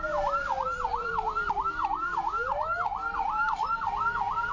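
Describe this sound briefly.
Ambulance siren sounding continuously.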